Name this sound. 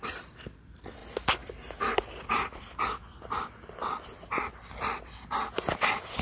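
dog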